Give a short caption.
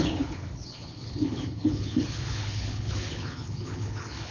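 A chicken clucking nearby.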